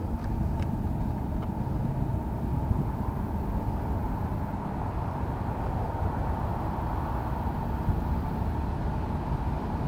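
Diesel-electric freight locomotive approaching at the head of a train of open freight cars: a steady low rumble.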